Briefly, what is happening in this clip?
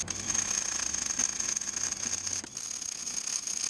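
Millermatic 180 Auto-Set MIG welder arc crackling as steel unistrut is welded.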